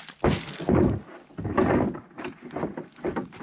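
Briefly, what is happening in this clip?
Hollow plastic IBC tote cap being set down on a tote of stacked firewood and shoved into place: a run of irregular thuds and scraping, plastic knocking and rubbing against the split wood.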